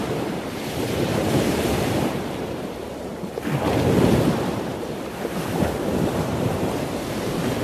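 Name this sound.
sea waves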